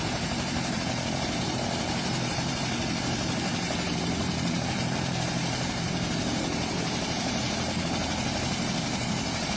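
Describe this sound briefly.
Helicopter engine and rotor running steadily, a constant noise with a low hum that does not change.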